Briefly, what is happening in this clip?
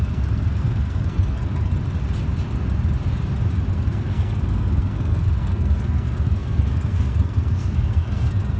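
Freight train rolling past at close range: covered hoppers, a tank car and gondolas running over the rails with a steady, loud low rumble.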